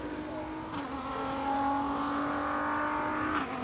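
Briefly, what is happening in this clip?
Toyota GR DKR Hilux's 3.5-litre twin-turbo V6 at full throttle, its revs climbing and dropping back through several gear changes as the truck accelerates past.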